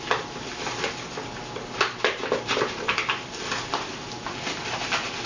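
Crinkling and rustling of thin plastic food-prep gloves as hands work inside a stainless steel mixing bowl, with light scrapes against the metal. It comes as scattered short crackles, busiest in the middle.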